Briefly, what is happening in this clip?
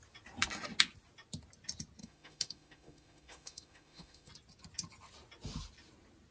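Light clicks and taps of fingers handling the small metal housing and case back of an electric clock movement, scattered and faint.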